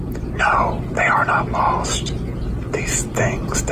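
Close, soft whispered speech.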